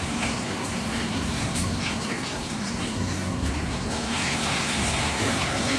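Marinated chicken tikka skewers deep-frying in hot oil in a kadhai, the oil sizzling and bubbling steadily. The sizzle grows a little louder about three and a half seconds in, as more skewers go into the oil.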